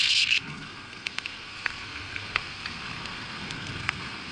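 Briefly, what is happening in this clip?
Bicycle tyres hissing on wet asphalt with wind on the microphone as the bike rides along.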